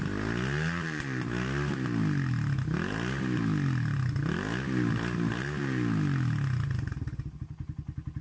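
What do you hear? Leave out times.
Suzuki Raider R150's single-cylinder four-stroke engine running through an open Orion aftermarket pipe, first idling steadily with one short rev.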